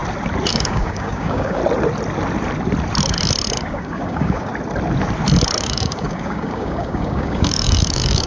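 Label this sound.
fishing reel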